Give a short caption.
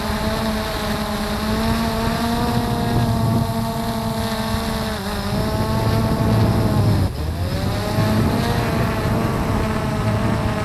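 Blade 350 QX2 quadcopter's electric motors and propellers whirring, heard from the camera mounted on the drone itself. The pitch shifts as the throttle changes.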